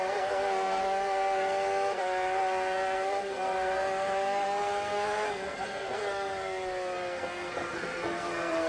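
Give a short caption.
An engine running at steady revs.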